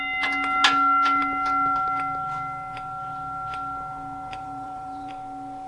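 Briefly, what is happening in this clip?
Gentex GB10-24 10-inch electric fire alarm bell ringing loudly and continuously, its clapper striking in a rapid steady roll, with the alarm on continuous ring rather than March time.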